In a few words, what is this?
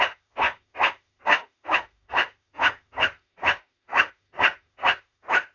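meerkat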